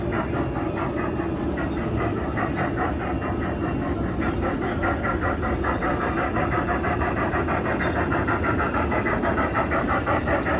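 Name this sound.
model train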